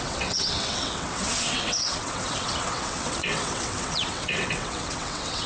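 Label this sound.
songbird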